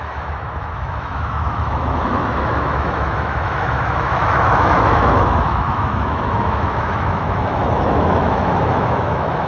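A vehicle passing at a distance: a steady rushing noise that swells to its loudest about halfway through, then slowly fades.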